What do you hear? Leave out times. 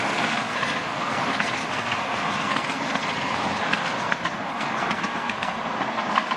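Narrow-gauge steam train with two steam locomotives passing, its coaches running steadily over the track.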